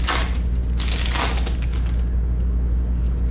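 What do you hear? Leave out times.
Foil trading-card pack wrappers being crinkled and torn open by hand.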